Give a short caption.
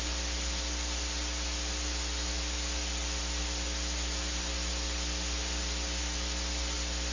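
Steady electrical mains hum with a faint hiss over it, unchanging throughout; no other sound stands out.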